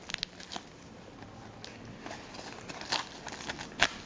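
Parcel packaging handled by hand: scattered light crinkles and clicks, with one sharper click about four seconds in.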